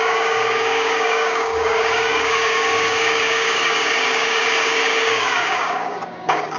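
Twin 540 electric motors and gear drives of a remote-control catamaran bait boat whirring loudly with a steady whine, dying away about five and a half seconds in.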